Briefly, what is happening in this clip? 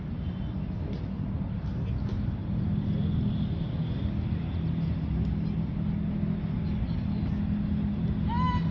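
A steady low hum, like an idling engine or motor.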